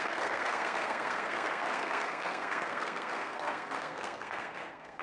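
Audience applauding, steady at first and dying away near the end.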